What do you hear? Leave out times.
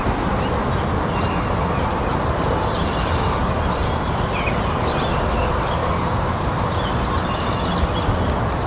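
Outdoor ambience: a steady, fairly quiet background noise with faint bird chirps and insect trills scattered through it.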